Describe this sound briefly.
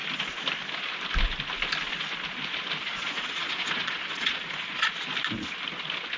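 Steady rain hissing on the roof, with scattered light clicks and taps from handling a 3-in-1 oil can over the speedometer cable.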